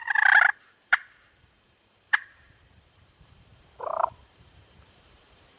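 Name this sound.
wild turkey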